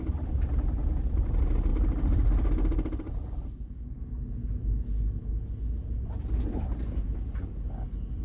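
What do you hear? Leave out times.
A vehicle engine running under load as it climbs onto a ferry's car deck.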